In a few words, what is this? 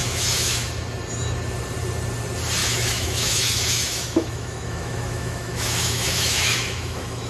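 background noise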